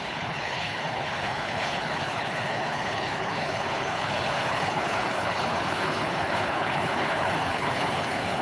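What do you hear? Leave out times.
Boeing 737-400's CFM56-3 turbofan engines running at taxi power as the jet rolls past on the taxiway, a steady jet whine and rush that grows gradually louder.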